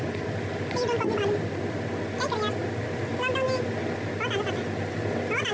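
A series of short, high-pitched calls, one about every second.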